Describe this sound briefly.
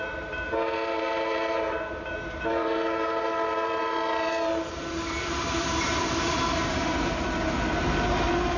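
A freight train's lead diesel locomotive sounds its multi-chime air horn in the grade-crossing pattern.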